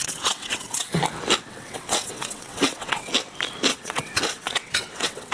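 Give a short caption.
Close-miked eating: a rapid, irregular run of crunches and wet mouth clicks as raw vegetables are chewed.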